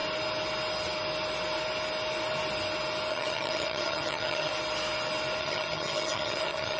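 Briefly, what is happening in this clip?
Portable upholstery extractor (spot cleaner) running steadily with a constant whine, its nozzle sucking dirty cleaning solution out of a cloth car seat.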